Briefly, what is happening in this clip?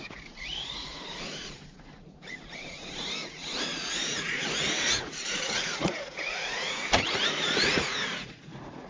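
ARRMA Siren 6s 1/10 RC truck's brushless motor whining, rising and falling in bursts as it drives and spins its tyres in deep snow, struggling for traction.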